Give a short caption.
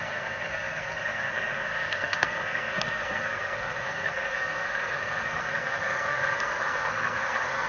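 Model RS3 diesel locomotive running with its Tsunami sound decoder playing a steady diesel engine sound through a small, tinny speaker. A few sharp clicks are heard along the way.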